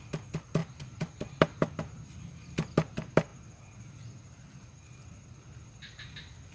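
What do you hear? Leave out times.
Knife chopping earthworms into bait.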